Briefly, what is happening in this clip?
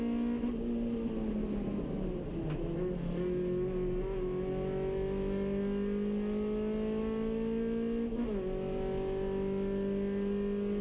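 Race-prepared Rover Metro's engine heard from inside the cabin at racing revs.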